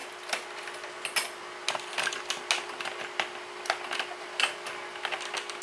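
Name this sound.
cordless drill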